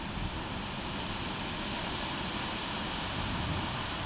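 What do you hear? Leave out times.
Steady, even rushing noise of a thunderstorm, heaviest in the low end, with no single crash or clap standing out.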